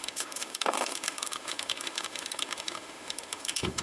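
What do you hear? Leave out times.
Socket ratchet clicking in quick runs as an exhaust mounting bolt is loosened, with sharp metallic tool clatter.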